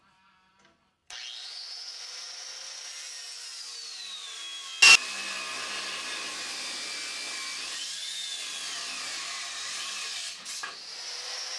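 Angle grinder cutting into the steel wall of an air tank, starting about a second in. Its high whine sinks in pitch as the disc bites into the metal, rises again, and sinks once more. There is one sharp bang about four and a half seconds in.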